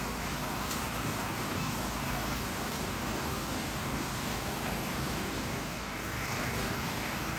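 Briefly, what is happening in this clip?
Busy street-market ambience: a steady low engine rumble with the chatter of many voices in a crowd.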